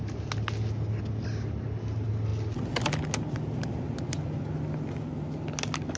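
Low steady hum of refrigerated supermarket display cases, its pitch stepping up about two and a half seconds in. Over it come a few short crinkles and clicks of plastic meat packaging being picked up and handled, and the sound cuts off just before the end.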